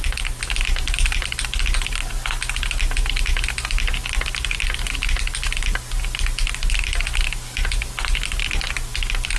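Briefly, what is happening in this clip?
Fast, continuous typing at about 108 words per minute on a Glorious GMMK Pro mechanical keyboard with a polycarbonate plate, no foam, no standoffs and lubed Holy Panda tactile switches: a dense, clacky run of keystrokes.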